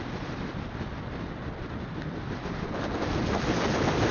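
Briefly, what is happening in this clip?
Wind rushing over the microphone of a camera worn by a falcon in flight.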